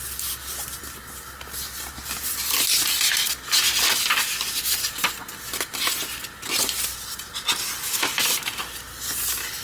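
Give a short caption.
Paper rustling as the pages of a thick handmade journal are leafed through by hand.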